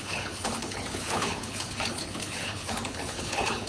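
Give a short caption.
Automatic two-pin power cord plug assembly machine running: a continuous rapid clatter of mechanical clicks and knocks over a steady low hum.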